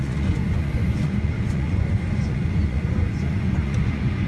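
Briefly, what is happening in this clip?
Airliner cabin noise on the ground: a steady low rumble of the engines and air conditioning with a thin steady whine, as the jet taxis.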